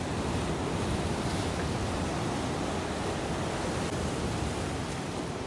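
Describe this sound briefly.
Sea surf: waves breaking and washing in as a steady rush of noise, with wind rumbling on the microphone.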